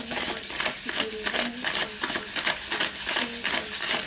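Paper banknotes being counted by hand, each bill flicked off the stack with a crisp papery snap, several a second in a quick, fairly even run.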